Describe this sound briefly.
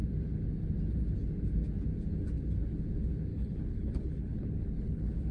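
Steady low rumble inside the cabin of an Airbus A320neo taxiing: the engines at idle thrust and the wheels rolling over the concrete, with a few faint light clicks.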